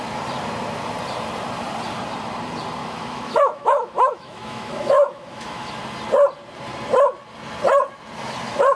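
A small dog barking about eight times in short, sharp barks, starting about three and a half seconds in, over the steady running hum of a flatbed tow truck's engine.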